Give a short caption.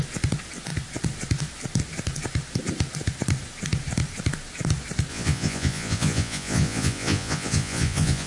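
Youkai Kemuri toy: fingertips coated with its sticky resin are pressed together and pulled apart right at the ear of a binaural dummy-head microphone.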